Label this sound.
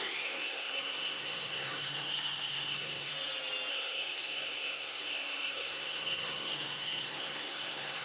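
angle grinder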